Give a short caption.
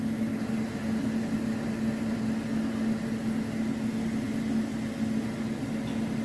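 Steady hum of an electric fan motor: an unchanging low drone with a hiss behind it.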